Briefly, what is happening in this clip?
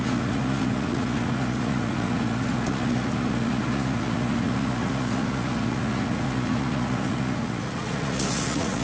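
A steady low mechanical hum.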